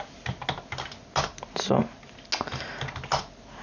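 Computer keyboard typing: irregular key clicks with short pauses between them, a few strokes louder than the rest, as an SSH command and a "yes" reply are keyed in.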